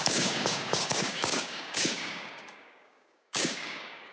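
Carbine and handgun gunfire from several shooters at once. A fast string of overlapping shots runs for about a second and a half, then one more shot comes at about two seconds and a last single shot near the end, each ringing out as it fades.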